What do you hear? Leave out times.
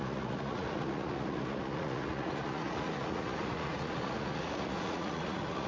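Motorhome on the move, heard from inside the cab: a steady engine drone under continuous road and tyre noise.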